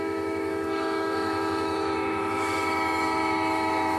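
Diesel freight locomotive's air horn blowing one long, steady chord of several notes at once, starting abruptly and held throughout, over the low rumble of the train.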